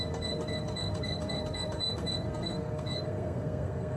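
Induction cooktop control panel beeping as its button is pressed to set the heat to low. A quick, regular run of short high beeps, about four or five a second, stops about three seconds in.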